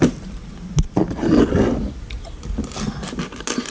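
Plastic Lego bricks being handled and clicked together on a plastic tabletop, with a sharp click about a second in.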